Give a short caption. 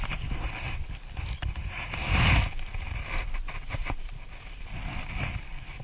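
Water splashing and sloshing as a hooked freshwater drum is grabbed by hand at the water's edge.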